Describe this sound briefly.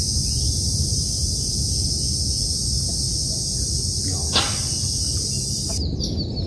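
A steady low rumble under a high, even hiss.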